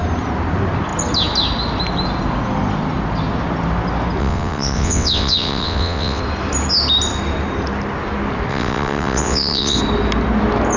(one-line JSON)
{"title": "проспект Ломоносова, Костянтинівка, Донецька область, Украина - Пение птиц", "date": "2019-03-25 07:41:00", "description": "Пение птиц, шум улицы, звук шин", "latitude": "48.52", "longitude": "37.68", "altitude": "117", "timezone": "Europe/Kiev"}